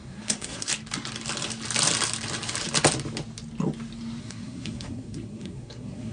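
Crinkling and rapid small clicks of a plastic sweet packet being handled, densest about two seconds in.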